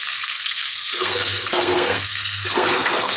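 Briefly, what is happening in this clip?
Diced carrots and green chillies frying in hot oil in a kadai: a steady sizzling hiss.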